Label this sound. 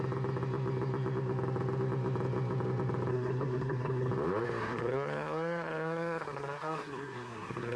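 snowmobile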